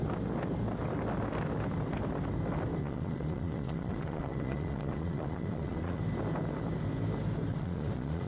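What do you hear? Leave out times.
Airboat's engine and air propeller running loud and steady while under way.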